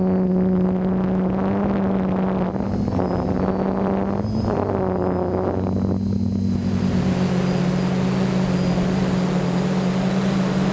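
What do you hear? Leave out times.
DJI F550 hexacopter's motors and propellers whining steadily, heard from the frame-mounted camera.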